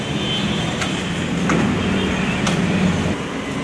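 Outdoor background noise with a low engine rumble from a passing vehicle that builds through the middle and drops away a little after three seconds.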